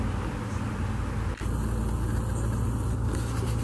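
Steady low hum under a faint even hiss, broken off briefly about one and a half seconds in.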